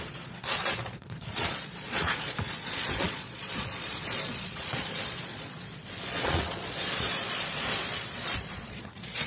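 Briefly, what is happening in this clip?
A cat grooming itself at close range: soft wet licking and rustling of fur, broken by a few short, sharper sounds at irregular moments.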